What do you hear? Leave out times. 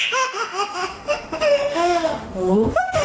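A baby laughing hard in repeated fits of high-pitched belly laughter, one burst after another with short breaks between.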